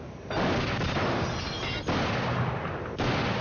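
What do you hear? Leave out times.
Gunshots in a shootout.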